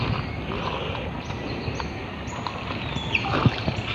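Steady riverside forest ambience: a high, even hiss with a few short high chirps and a falling bird-like call about three seconds in. A wading step sloshes in the shallow water near the end.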